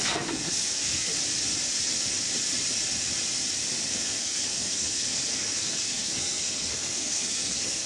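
Crushed-stone ballast pouring steadily from a railroad hopper car's open discharge chute onto the track, a continuous even rush of falling stone.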